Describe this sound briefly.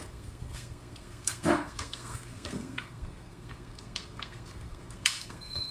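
Handling noise from a large plastic-cased LED wall clock on a workbench: scattered clicks, knocks and scuffs.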